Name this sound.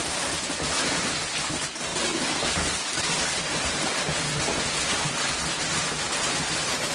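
packing paper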